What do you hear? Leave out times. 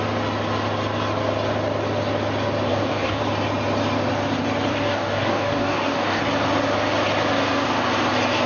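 Steady drone of a heavy truck's engine and road noise heard inside the cab at motorway speed.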